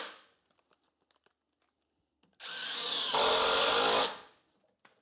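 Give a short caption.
Cordless drill driving screws into a 2x4 softwood frame: a short blip.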